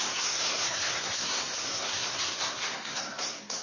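A class of schoolchildren applauding: a dense burst of clapping that starts suddenly and dies away after about three and a half seconds.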